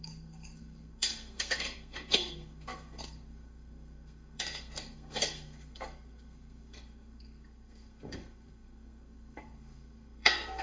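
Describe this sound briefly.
Irregular metallic clinks and taps of a wrench and bolts against the cast-iron housing of a 1950 LeBlond Regal lathe as it is unbolted.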